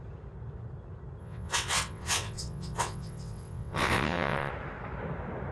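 A suppressed .22 LR bolt-action rifle (CZ 457) firing CCI Quiet subsonic rounds through a Dead Air Mask HD suppressor. First comes a quick series of metallic clicks as the bolt is cycled. About three and a half seconds in, one muted shot, the loudest sound, fades out over about a second.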